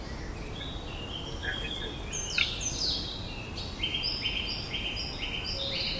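Small birds chirping over a faint steady hiss: scattered short calls, then a quick run of short repeated notes at two alternating pitches from about three and a half seconds in.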